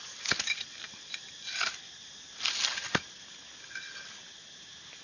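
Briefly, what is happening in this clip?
Steady high chirring of insects.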